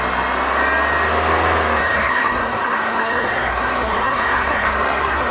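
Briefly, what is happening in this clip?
Steady motor-like drone with tones that hold and glide in pitch, like a machine engine running.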